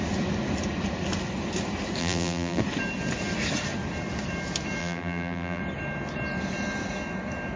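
Norfolk Southern freight train rumbling away into the distance, gently fading. A single sharp knock comes about a third of the way in, and right after it a faint steady high chord of three tones starts and holds for about six seconds, ending just before the close.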